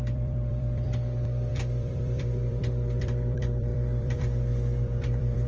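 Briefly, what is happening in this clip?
Steady machine hum with a strong low drone, heard from inside a soft-sided portable hyperbaric chamber as its air compressor pumps it up, with scattered light clicks over the top.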